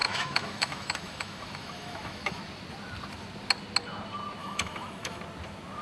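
Scattered sharp clicks and taps from a surveying tripod's legs and clamps being handled while its height is adjusted: a quick cluster in the first second, then single clicks every second or so.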